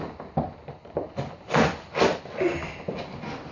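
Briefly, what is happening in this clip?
Cardboard and plastic toy packaging being torn open and handled: irregular crackles, rips and knocks.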